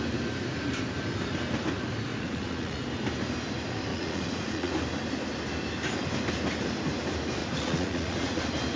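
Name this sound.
freight train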